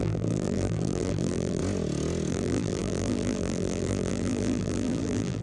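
Yamaha YFZ450 quad's single-cylinder four-stroke engine revving up and down as it is ridden, its pitch rising and falling quickly as the throttle is worked, then settling lower near the end.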